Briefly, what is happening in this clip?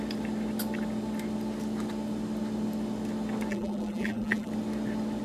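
A steady electrical hum, with a few faint clicks as small fan-lead connectors are handled and pushed onto a control board's header pins.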